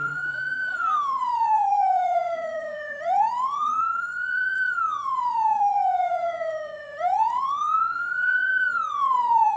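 Ambulance siren wailing, each cycle rising quickly and then falling slowly, repeating about every four seconds.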